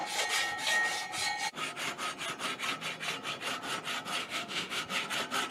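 Sandpaper rubbed back and forth by hand on the bare, sandblasted steel of a Ford Model A wire wheel, in quick, even scraping strokes of about four a second. About one and a half seconds in it changes to faster strokes of about five a second, which stop abruptly near the end. This is the surface clean-up of the metal before the wheel is painted.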